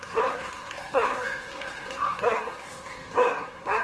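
A dog barking repeatedly: five loud barks, roughly one a second.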